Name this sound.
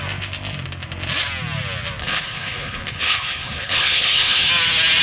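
ATV engine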